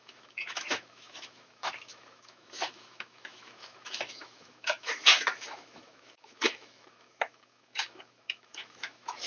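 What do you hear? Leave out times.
Handling noises of a motorcycle helmet as its foam interior liner is pushed back into place: scattered light clicks, taps and rustles.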